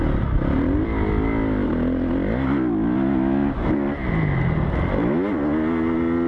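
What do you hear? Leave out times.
A Honda CRF250R's four-stroke single-cylinder engine being ridden hard on a motocross track, revving up and dropping back over and over as the throttle opens and closes.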